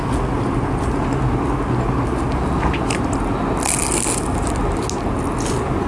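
Biting into a crispy fried banana spring roll (popia pisang): a short crunchy crackle about three and a half seconds in, with a few smaller crackles before and after it.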